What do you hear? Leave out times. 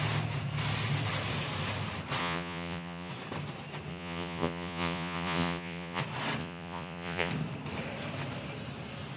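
Cleaning noises: a hand brush and dustpan scraping and knocking on a concrete floor and a plastic bag rustling, with scattered sharp clicks.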